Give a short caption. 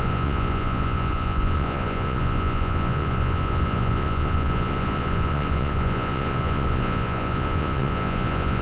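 Onboard audio from a Mini Talon FPV plane in flight: a constant wind rush over a steady whine from its SunnySky 1240kv brushless motor driving an 8x6 propeller. The whine's pitch shifts slightly a few times as the throttle changes.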